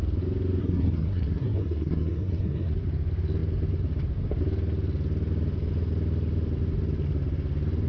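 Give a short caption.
Polaris side-by-side UTV engine running at low trail speed, heard from inside the cab, its pitch rising and falling as the throttle is worked.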